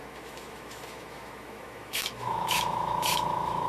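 Airbrush trigger tripped fast at high air pressure to spatter paint: after a quiet first half, a click, then short bursts of air hiss about every half second. A steady motor whine with a low hum sets in under the bursts, typical of the airbrush's air compressor running.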